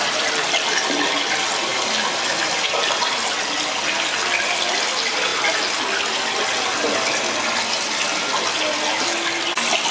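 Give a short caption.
Steady rushing, gushing water sound running loud and unbroken.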